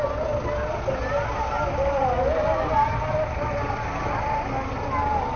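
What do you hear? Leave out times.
A voice singing or chanting a long, slowly wavering line over a low, steady rumble.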